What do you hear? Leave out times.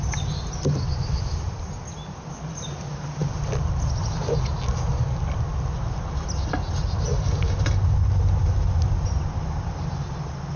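A few sharp knocks over a low rumble as the cast-iron Dutch oven lid, heaped with hot coals, is lifted off with a metal lid lifter and set aside.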